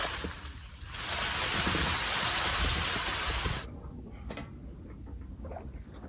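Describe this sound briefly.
Leaves and branches of a feijoa bush rustling in two long spells as someone pushes in among them.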